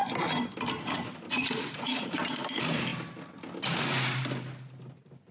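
Metal clicking and scraping as a screwdriver levers a stuck brake pad out of a 1967 Jaguar E-Type's inboard rear brake caliper, with a longer scrape about three and a half seconds in.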